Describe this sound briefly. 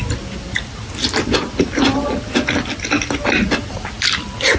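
Close-miked eating sounds of a mouthful of rice and chicken curry being chewed by hand-feeding: wet mouth clicks and smacks throughout.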